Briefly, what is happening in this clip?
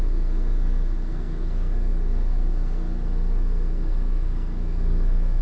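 Interior running noise of a Sotetsu 8000 series electric train car at steady speed.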